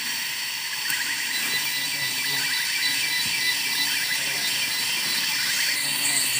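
Steady high buzzing of tropical forest insects, with short chirping calls repeating every second or two.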